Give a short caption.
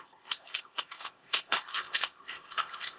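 Craft knife cutting along the edge of a stiff plastic blister pack, with irregular scraping, crackling and clicking of the plastic.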